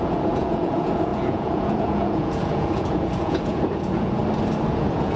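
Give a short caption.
Inside a moving commuter train: the steady rumble of the wheels on the rails.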